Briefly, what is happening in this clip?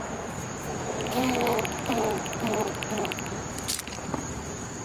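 Insects trilling steadily in one high, unbroken tone.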